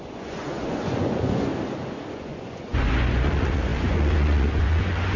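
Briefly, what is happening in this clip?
Wind buffeting a microphone held out of a moving car's open window, with the hiss of tyres on a wet road. A rising hiss comes first.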